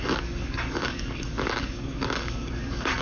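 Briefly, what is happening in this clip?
A chunk of compressed cornstarch from a Crunchmuncher brick bitten and chewed close to the microphone: a string of sharp, dry crunches at uneven intervals.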